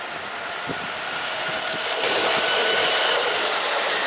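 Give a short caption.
Electric TER regional multiple-unit train passing at speed.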